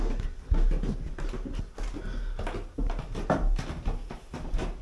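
Footsteps up a wooden staircase, with irregular knocks and rubbing from a handheld camera being carried along.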